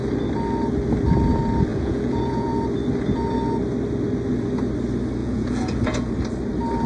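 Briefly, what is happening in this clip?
Bobcat E26 mini excavator's diesel engine running steadily under hydraulic load while the machine works.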